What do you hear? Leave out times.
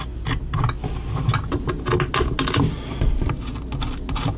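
Small metal hardware (nuts, washers, screws, a potentiometer) clicking and clinking as it is handled and fitted by hand, with many short taps throughout.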